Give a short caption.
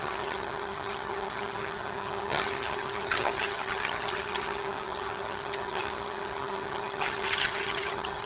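Water splashing and sloshing as a spotted hyena rolls and thrashes in a shallow muddy puddle.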